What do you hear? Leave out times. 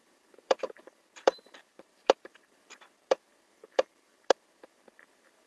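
Computer mouse button clicking: about a dozen sharp, irregularly spaced clicks as brush strokes are pressed and released, over faint room tone.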